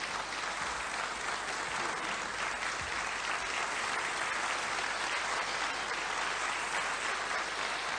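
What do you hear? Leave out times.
Audience applauding steadily, a dense even clapping that starts abruptly and keeps up without letting off.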